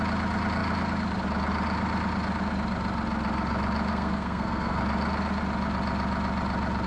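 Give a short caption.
Detroit Diesel 12V71TT two-stroke twin-turbo V12 diesel running steadily at a fast idle, with a high whine over the engine note.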